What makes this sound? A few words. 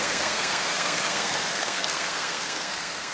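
noise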